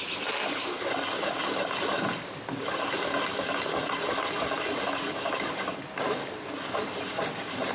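Threaded lead screw of a homemade drill-press XY slide table being cranked by hand with vise grips, the screw turning in its nut and the table sliding on its steel guides with a faint continuous scraping and a few louder clicks.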